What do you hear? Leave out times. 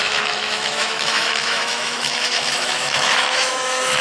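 Electric-powered large scale model BO-105 RC helicopter flying: a steady whine from the electric drive and rotors whose pitch drifts slowly up and down as it manoeuvres.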